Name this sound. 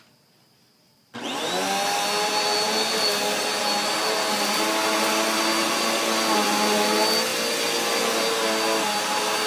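vacuum cleaner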